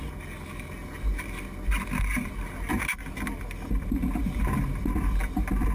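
Sportfishing boat at sea: a steady low rumble from the boat and wind on the microphone, with a few sharp knocks and clatter on the deck.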